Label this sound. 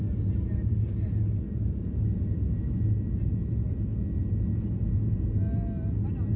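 airliner engine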